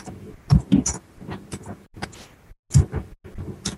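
Computer mouse clicks and keyboard keystrokes, about eight sharp, separate clicks at irregular intervals.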